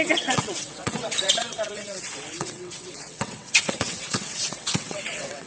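A basketball bouncing repeatedly on a concrete court, roughly one sharp bounce every half second, under players' shouted calls.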